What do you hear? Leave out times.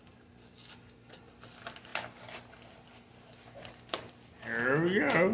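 A package being worked open by hand.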